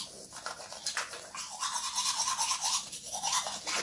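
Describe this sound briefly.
A few light knocks.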